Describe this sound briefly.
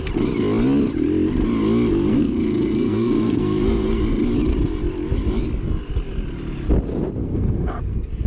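Enduro dirt bike engine running under throttle, heard close up from on the bike as it rides over rough ground.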